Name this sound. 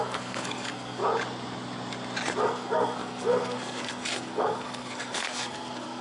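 orbital sander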